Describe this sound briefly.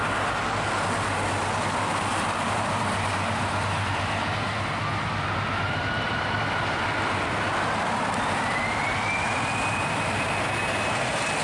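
Airbus A320-214's CFM56 jet engines spooling up for take-off.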